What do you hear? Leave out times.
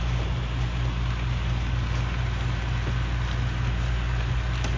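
Model diesel locomotives pulling a freight train along a model railroad.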